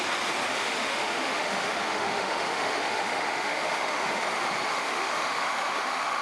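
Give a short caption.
KTT double-deck through train running non-stop through the station at speed.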